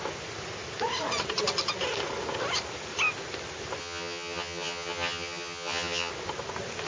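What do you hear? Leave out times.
Kittens playfighting.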